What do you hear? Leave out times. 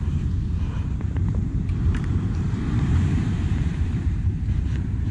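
Wind buffeting the camera microphone over waves breaking on the shore, a steady low rumble with a few light clicks.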